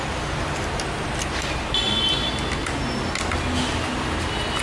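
A few light, sharp clicks and taps, such as small parts being handled, over a steady low background rumble.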